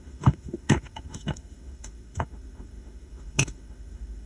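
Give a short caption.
Scattered light clicks and taps, about eight in all, as hands handle scissors and small pieces of polymer clay on a plastic cutting mat.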